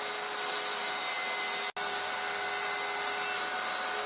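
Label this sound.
motor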